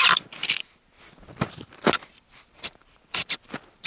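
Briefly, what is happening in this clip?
Cordless drill driving pocket-hole screws into wooden wall framing in short bursts.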